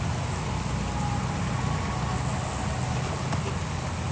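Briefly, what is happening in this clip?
Steady low rumble of outdoor background noise, with faint thin high tones above it.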